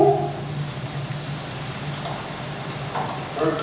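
A field recording of a short voice-like call, which the presenter attributes to a Sasquatch, played back through lecture-hall speakers: one loud hooting call at the start, then fainter vocal sounds about three seconds in, over a steady low hum.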